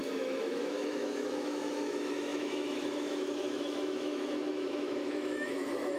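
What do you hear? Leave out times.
Electric hydraulic pump of a 1/14-scale RC hydraulic excavator, whining steadily while the boom and bucket work.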